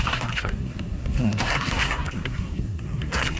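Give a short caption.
Water splashing and sloshing at the side of a kayak as a small lingcod is brought up and landed, in a few irregular splashes over a low steady rumble.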